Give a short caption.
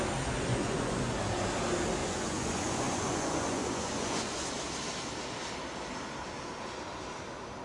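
Boeing 737-800's CFM56 jet engines passing low overhead on landing approach.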